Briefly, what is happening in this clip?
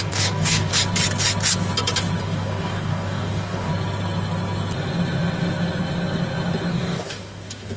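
A wooden handle spinning on a wood lathe, burnished by hand.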